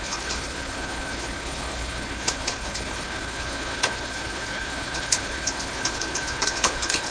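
Typing on a computer keyboard: scattered keystroke clicks with pauses between them, then a quick run of keystrokes over the last few seconds.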